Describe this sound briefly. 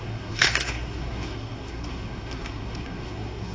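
A boy quietly chewing a raw jalapeño pepper.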